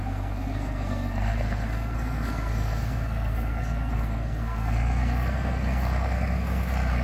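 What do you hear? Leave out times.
The turbo diesel engine of an IMT 5136 Turbo tractor running under load while pulling a disc harrow.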